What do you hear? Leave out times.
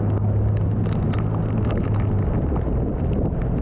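Storm noise: strong wind buffeting the microphone, with rain spattering in many small ticks, loud and steady.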